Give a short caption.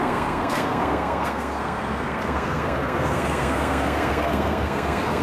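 Steady city street traffic noise.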